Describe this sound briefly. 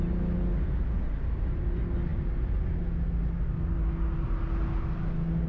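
Inside a car cruising at motorway speed: steady engine drone under road and wind noise, with the whoosh of other cars passing several times.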